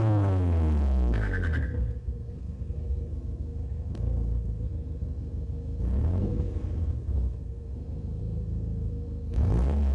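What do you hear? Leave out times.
A Nissan 200SX's HKS aftermarket exhaust, heard loud at the tailpipe.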